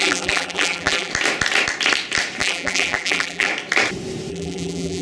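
A small group of people applauding, each hand clap distinct, dying away about four seconds in.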